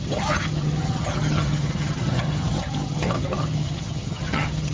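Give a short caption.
Metal ladle stirring and scraping vegetables in a steel wok, clicking against the pan over a steady sizzle of frying oil.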